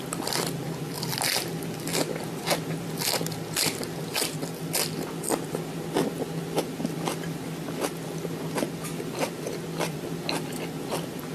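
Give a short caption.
Close-up eating sounds: crisp crunching bites and chewing of fresh lettuce leaves, with the crackle of a leaf being torn, coming in irregular bursts over a steady low hum.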